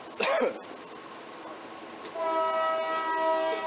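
A train horn sounding a steady chord of several pitches, starting a little past two seconds in and holding. Before it, about half a second in, comes a short burst of noise.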